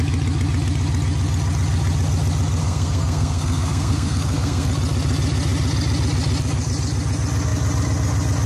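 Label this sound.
motorcycle engine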